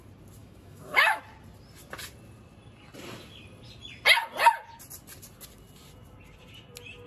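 Beagle puppy barking in short, high yips: one about a second in, a fainter one, then two in quick succession a little past the middle.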